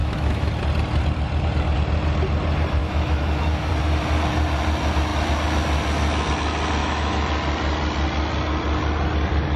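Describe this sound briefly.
Engines of a line of vintage farm tractors, John Deere and Farmall, running steadily as they drive past one after another at slow parade pace.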